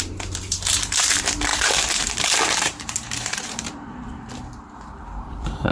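A trading-card pack's wrapper being torn open and crinkled by hand, a dense crackly rustle that is loudest about two and a half seconds in and then dies down.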